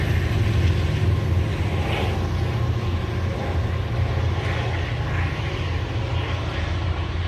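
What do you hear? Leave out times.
Diesel locomotive engines running with a steady low drone that slowly fades.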